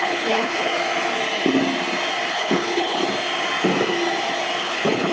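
Electric hand mixer running steadily at speed, its beaters whipping a thick egg-and-sugar sponge-cake batter, with a few brief light knocks along the way.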